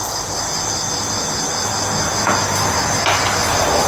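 Crickets chirping in a steady, fast, evenly pulsing high-pitched trill, with two sharp clicks partway through.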